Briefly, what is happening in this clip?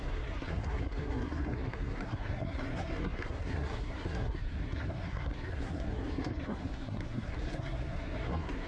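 Steady wind rush over the microphone with rumble from a mountain bike riding a sandy forest trail at race pace.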